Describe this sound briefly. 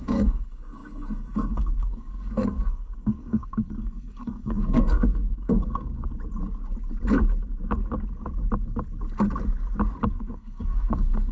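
Small boat on the water: irregular splashes and knocks of water against the hull, over a steady low rumble.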